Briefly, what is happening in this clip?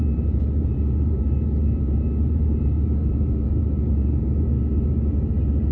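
Cabin noise of an Airbus A319 in its climb, heard from a window seat over the wing: the steady roar of its CFM56 turbofan engine and the airflow, a deep rumble with faint steady whining tones above it.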